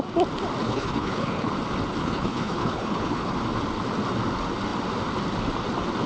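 Steady rush of a small mountain creek pouring over a rocky cascade, an even hiss of running water.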